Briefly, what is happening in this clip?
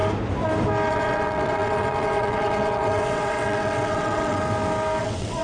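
Alco WDM3D diesel locomotive's air horn sounding, heard inside the cab over the running engine and rail clatter. Two short blasts come first.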